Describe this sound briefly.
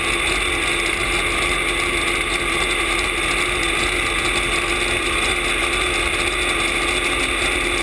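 Supercharged engine of a nostalgia top fuel dragster idling steadily at a constant speed, heard close up from a camera mounted on the car's chassis.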